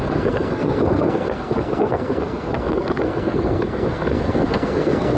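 Wind buffeting a phone microphone, a rough noise that swells and drops in uneven gusts.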